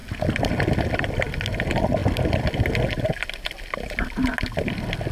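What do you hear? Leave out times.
Muffled seawater sloshing and gurgling around a GoPro Hero 3 waterproof housing held just under the surface, with scattered sharp clicks.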